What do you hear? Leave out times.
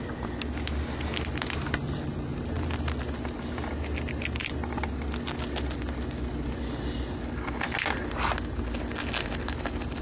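Hamster gnawing and crunching a Cheez-It cheese cracker: irregular small crackly crunches and clicks.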